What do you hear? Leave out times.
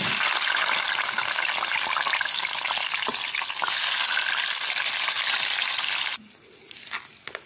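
Hot oil in a pan on campfire embers crackling and spitting.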